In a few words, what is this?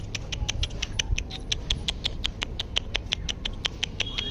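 clicking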